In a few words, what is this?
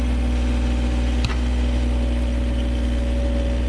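excavator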